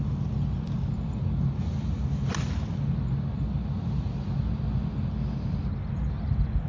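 A golf club striking the ball off the tee: one sharp click about two and a half seconds in, over a steady low rumble.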